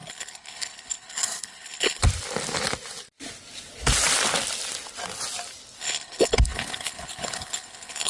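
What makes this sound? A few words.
hoe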